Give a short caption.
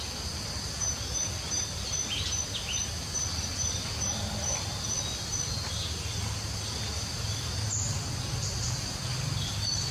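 Steady high-pitched insect trilling, one strand pulsing rapidly, over a low rumble.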